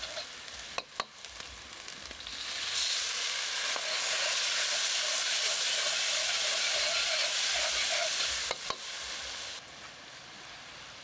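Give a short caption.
Chili flakes frying in oil in a steel wok, sizzling loudly while a metal ladle stirs and scrapes the pan in quick repeated strokes.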